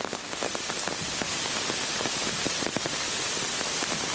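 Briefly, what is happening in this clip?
Steady rain falling and pattering on surfaces.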